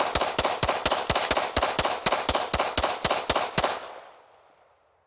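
A 9mm semi-automatic pistol fired in rapid fire, about four evenly spaced shots a second. The string stops about three and a half seconds in, and the echo dies away.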